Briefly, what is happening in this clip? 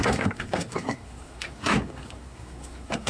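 Plastic electric fan shroud of a Honda CR-V scraping and knocking against the radiator and support brackets as it is worked side to side out of the engine bay, its small lips catching on the parts around it: a string of irregular scrapes and knocks.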